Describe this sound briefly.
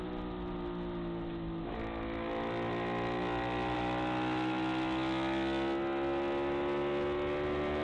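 Honda CB350 parallel-twin engine of a Drixton 350 MkII road racer under hard throttle, heard from on board.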